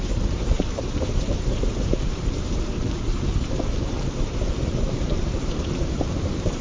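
Heavy rain falling steadily, with a dense low rumble and scattered ticks of individual drops striking.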